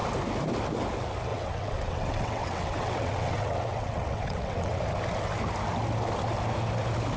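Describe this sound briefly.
Small sea waves lapping and washing steadily on the shore, with a low steady drone underneath from a distant motorboat engine.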